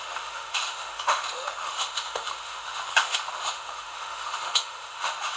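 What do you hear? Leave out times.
People moving about and handling things close by: rustling, shuffling and scattered light clatters and clicks, over a steady hiss.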